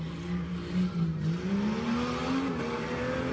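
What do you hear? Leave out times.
Jeep Cherokee engine revving hard under full throttle.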